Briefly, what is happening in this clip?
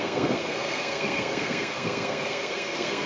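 Airbus A320's twin IAE V2500 turbofan engines running at low thrust as the jet taxis.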